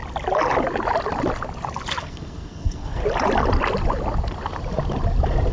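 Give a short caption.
Kayak paddle strokes.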